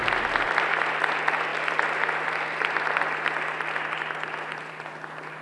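Theatre audience applauding at the end of a ballet solo, a dense patter of clapping that slowly fades and then cuts off suddenly near the end.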